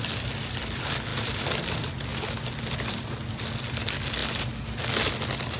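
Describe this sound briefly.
Thin clear plastic bag handled and opened by hand: faint, irregular crinkling and rustling of the plastic, with scattered sharper crackles. A steady low hum sits underneath.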